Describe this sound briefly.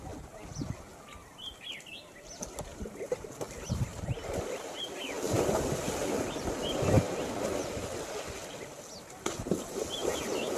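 African elephants splashing and sloshing water as they wallow and roll in a waterhole, with wind buffeting the microphone.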